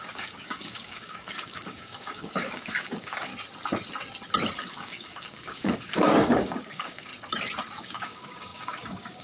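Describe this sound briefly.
Spiced minced meat frying in a kadhai with a little oil: a faint steady sizzle, broken by scattered scrapes and clinks of a steel spoon stirring it against the pan.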